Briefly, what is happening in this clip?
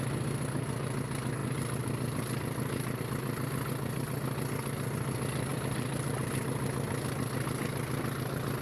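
Diesel locomotive and train on the move, with rail noise and a slowly falling high whine.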